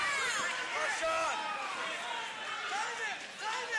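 Spectators and cornermen shouting over one another, several loud yells rising and falling in pitch, with a single dull thump about a second in.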